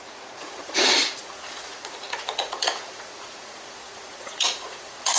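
Hand tools clicking on a riding mower engine's valve rocker while the valve lash is set: a few faint metal ticks, then two sharp clicks near the end. A brief rush of noise about half a second in.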